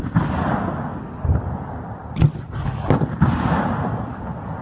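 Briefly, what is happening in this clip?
Aerial fireworks display.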